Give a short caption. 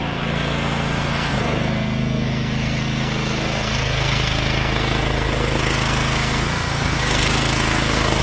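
AGT DM12-C mini excavator's small engine running under hydraulic load as the boom, bucket and tracks are worked, its note shifting several times as the controls are moved.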